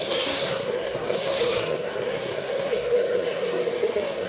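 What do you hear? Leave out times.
Paintbrushes rubbing red floor paint onto a concrete floor in repeated scrubbing strokes, over a steady hum.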